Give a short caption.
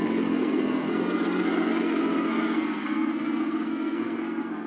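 Simulated engine sound from the speakers of 1/16-scale RC tank and truck models, running steadily.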